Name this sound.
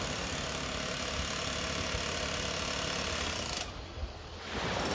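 ocean waves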